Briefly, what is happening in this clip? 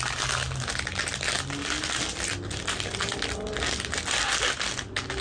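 Clear plastic bag of diamond painting drill packets crinkling as it is handled and turned over in the hands, a steady run of crackles.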